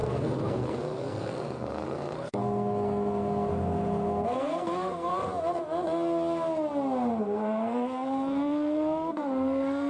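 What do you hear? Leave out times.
Sport motorcycles drag racing.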